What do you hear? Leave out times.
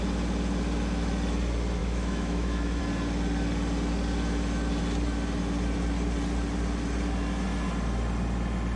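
Kubota LX2610 compact tractor's diesel engine running steadily at a constant speed while it works its front loader.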